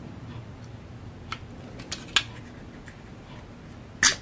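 A small hand tool clicking and snipping at the nozzle of a plastic epoxy bottle, trying to cut it open: four short sharp clicks, the loudest near the end.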